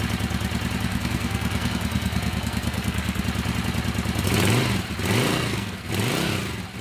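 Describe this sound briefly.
1988 Suzuki Intruder 750's liquid-cooled 45-degree V-twin idling just after a cold start.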